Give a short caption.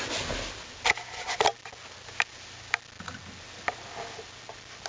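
Handling noise as a power cord and plug are picked up and moved.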